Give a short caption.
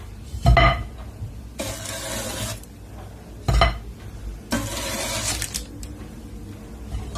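Metal slotted spatula scraping under baked cookies on baking paper on a metal baking tray, with the paper crinkling.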